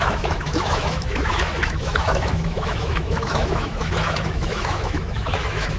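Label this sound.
water splashing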